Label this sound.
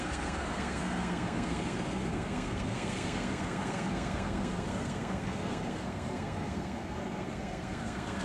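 freight train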